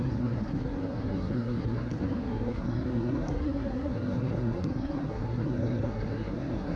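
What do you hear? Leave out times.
MacNeil tunnel car wash heard from inside the car: a steady wash of water spray with rotating cloth brushes slapping against the car body.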